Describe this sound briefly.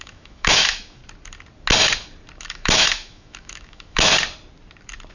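Five shots from a CO2-powered, non-blowback Smith & Wesson M&P airsoft pistol.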